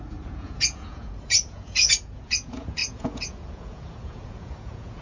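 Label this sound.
lovebird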